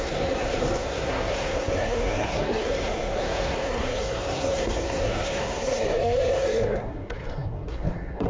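Electric pressure washer running, its water jet spraying onto a scooter's floorboard and plastic panels: a steady hiss of spray over the hum of the pump motor. It cuts off about six and a half seconds in, followed by a click.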